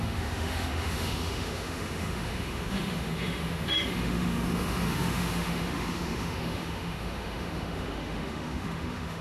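Street traffic noise: a steady rumble of passing vehicles, with a few short horn toots about two and a half to three and a half seconds in.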